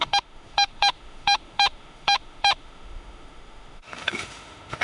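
Fisher F19 metal detector giving a target signal: three pairs of short, same-pitched beeps as the search coil is swept back and forth over a buried target. A few sharp clicks and rustles near the end.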